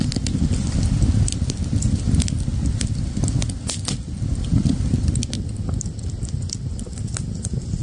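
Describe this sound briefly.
Wood fire crackling.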